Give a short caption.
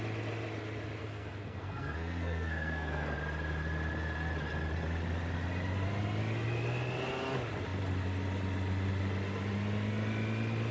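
Motorcycle engine pulling through the gears, heard from the handlebars with wind noise.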